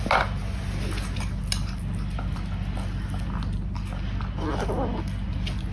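A small kitten eating dry kibble greedily from a plastic bowl: faint chewing and crunching, with one sharp click about half a second in and a few smaller ones.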